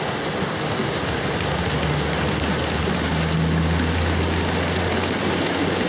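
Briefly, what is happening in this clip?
OO-gauge model coal train running on track: a long rake of hopper wagons clicking and rattling over the rail joints, with a low hum from the locomotive.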